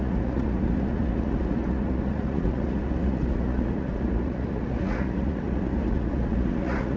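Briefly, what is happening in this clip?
Steady road noise of a car cruising at constant speed, engine and tyres heard from inside the cabin.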